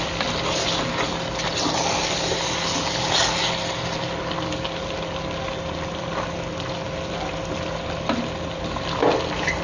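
Mushrooms and vegetables cooking in a stainless steel pot, a steady sizzle and simmer in their own watery juices, while a wooden spatula stirs and scrapes through them, knocking against the pot about three seconds in and again near the end.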